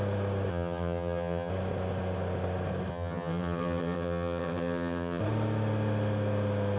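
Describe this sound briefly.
Yamaha Tracer 900's three-cylinder engine through a Scorpion aftermarket exhaust, heard from the rider's seat while riding. The revs fall and climb again through a series of bends.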